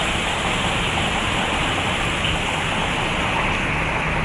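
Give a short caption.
Heavy rain pouring steadily onto a lawn, potted plants and tree foliage.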